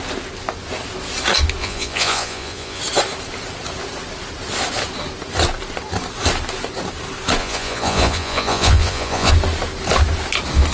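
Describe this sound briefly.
Freshly Scandi-sharpened Mora Companion knife carving a seasoned yew spatula blank: a run of short, irregular slicing cuts and scrapes through the wood, with some dull low thumps mixed in.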